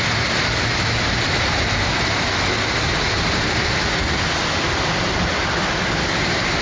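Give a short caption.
Steady loud rush of a waterfall and the shallow stream running through a concrete road tunnel, the water noise filling the enclosed space.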